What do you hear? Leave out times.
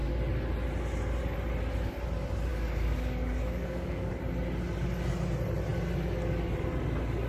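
Kobelco crawler excavator's diesel engine running steadily under working load with a constant whine while it digs.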